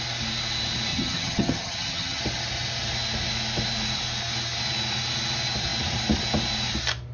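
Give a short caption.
Sandpaper scrubbing surface rust off a steel receiver hitch ball mount in fast back-and-forth strokes.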